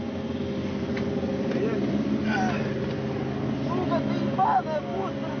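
Motorcycle engines idling steadily, with scattered voices of a crowd talking over them.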